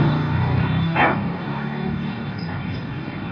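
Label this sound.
vehicle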